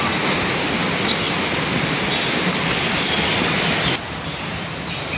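Forest ambience: a steady hiss that drops away suddenly about three and a half seconds in, under a steady high insect-like whine, with a few short, faint bird chirps.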